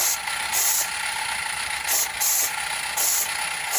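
Roundhouse Katie live-steam locomotive's steam whistle pressed several times in short, irregular blasts that come out as hisses of steam with no clear whistle note, a sign that the whistle is still partly blocked, over the steady running of the small steam engine.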